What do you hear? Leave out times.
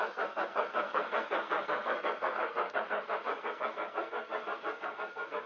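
Sound decoder in a Hornby OO gauge 'Hogwarts Castle' model steam locomotive, playing fast, even exhaust chuffs through a speaker in its tender as the train runs past.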